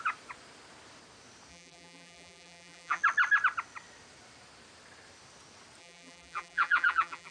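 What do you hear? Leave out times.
An owl calling.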